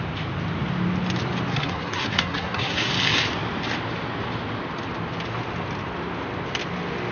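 Steady low workshop hum with scattered light clicks and a short hiss about three seconds in.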